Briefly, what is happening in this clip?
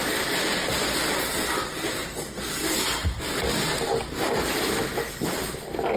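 Plastic Lego bricks being handled, rubbed and pried at by hand.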